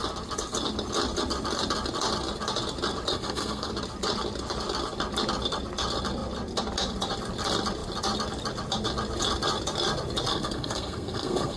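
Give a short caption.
Okuma Avenger AV-2500 spinning reel being cranked steadily, its gears and rotor turning with a steady whir full of small ticks as braided line winds onto the spool under finger tension.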